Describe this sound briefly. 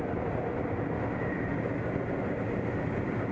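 Sendai Subway Namboku Line 1000 series car running, heard from inside: a steady rumble of wheels on rail, with a constant-pitch whine from its Mitsubishi IGBT-VVVF traction equipment.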